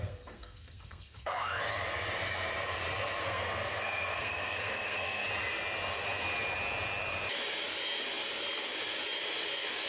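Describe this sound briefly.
Russell Hobbs electric hand mixer beating cream cheese and sugar in a glass bowl.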